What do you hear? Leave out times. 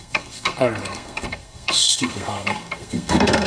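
Metal scraping and clinking of hand tools working inside the hollow steel door of an early Ford Bronco.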